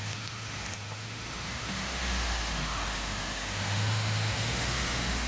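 A UAZ-452 van's engine running under load as the van drags a bundle of logs on a cable across the snow, the engine note growing a little louder about one and a half seconds in.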